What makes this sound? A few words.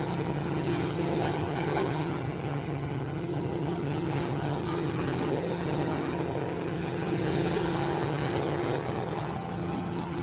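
race car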